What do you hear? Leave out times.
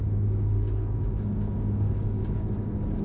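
Cabin noise of a Bombardier Q400 at takeoff power, its Pratt & Whitney PW150A turboprops and six-blade propellers making a loud, steady deep drone with a thin constant whine above it, through the takeoff roll and lift-off into the climb.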